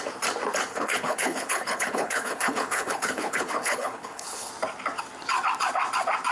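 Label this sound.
hand plane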